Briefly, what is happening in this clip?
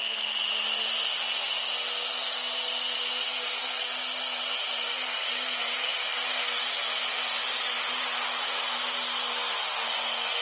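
Dodge Ram 2500's turbocharged Cummins diesel at full throttle, pulling a weight-transfer sled. A high turbo whistle is held steady over the engine noise.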